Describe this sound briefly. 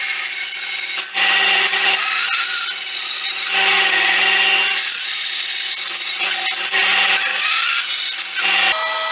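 Mitre saw spinning up and crosscutting plywood, its motor winding down with falling pitch after the cut.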